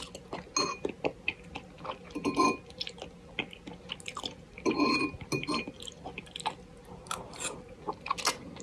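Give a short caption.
A person eating udon noodles close to the microphone: wet chewing and slurping, with a few sharp clicks of a metal fork against the bowl.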